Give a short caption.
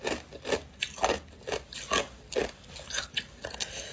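Hard clear ice being bitten and chewed close to the microphone: many sharp cracks and crunches in quick succession.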